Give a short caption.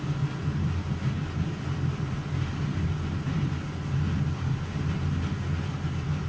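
Steady low roar of foundry equipment running, most likely the aluminium melting furnace's burner blower.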